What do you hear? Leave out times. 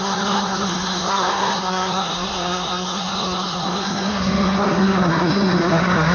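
DJI F450 quadcopter's electric motors and propellers buzzing steadily in flight, a pitched hum that wavers slightly as the throttle changes.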